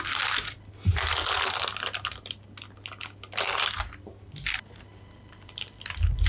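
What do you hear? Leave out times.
Baking paper under a baked herb kuku crinkling and rustling as it is handled, in several long bursts, with a few dull knocks on a wooden board in the later part.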